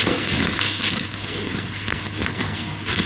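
Sheet of paper being folded and creased by hand: faint rustling with scattered small crinkles and taps.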